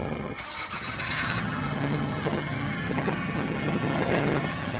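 Off-road buggy engine revving up quickly and then holding a steady, lower speed, with a brief rush of hiss just before the rev.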